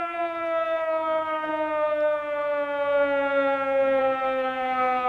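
A long, unbroken siren-like tone rich in overtones, sliding slowly and steadily down in pitch.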